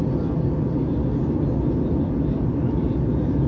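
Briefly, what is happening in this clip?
Steady cabin noise of an Airbus A321 in flight: engine and airflow noise as an even low rumble that does not change.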